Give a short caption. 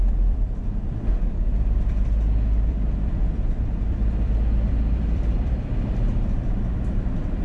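Steady low rumble of a car's road and engine noise heard inside the cabin while cruising at highway speed.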